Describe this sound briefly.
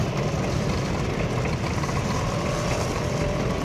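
A long line of vintage Lambretta and similar scooters riding past one after another, their small single-cylinder two-stroke engines buzzing in a steady overlapping drone.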